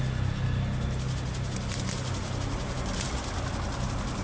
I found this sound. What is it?
The rustling sound is created by shaking dried flowers.